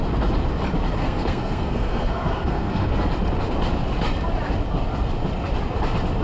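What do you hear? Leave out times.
Diesel-hauled passenger train, behind Class 45 locomotive 45 060, running at speed, heard from an open carriage window. A steady rumble is broken by scattered sharp clicks of the wheels going over rail joints.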